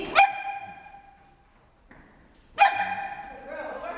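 Dog barking: a loud, sharp bark about half a second in and another near three seconds, each trailing off briefly, with a shorter rising call just before the end.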